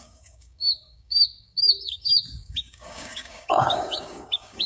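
A newly hatched chick peeping: a quick string of short, high peeps, each falling in pitch, with a brief rustling noise a little before four seconds in, the loudest sound.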